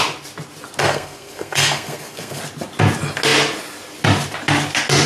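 Rolling pin working pastry dough on a granite countertop, giving a string of sharp, irregular knocks as it strikes and rolls on the stone.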